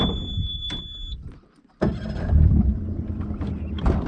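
Small boat's motor running steadily at low speed, coming in about two seconds in. Before it there is a high steady tone of about a second and a half, with a few clicks.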